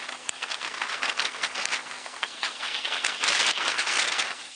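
Gusty wind on the microphone, a rushing noise that swells about three seconds in, with scattered sharp ticks and knocks through it.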